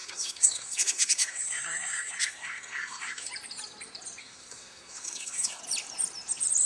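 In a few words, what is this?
river, birds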